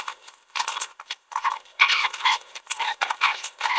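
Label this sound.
metal parts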